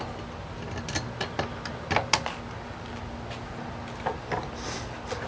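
Scattered light clicks and knocks of hand tools and mounting hardware being handled, as a screwdriver is picked up and the parts of a kayak outrigger mount are moved about. The clicks come in two clusters, one about one and a half seconds in and a shorter one about four and a half seconds in.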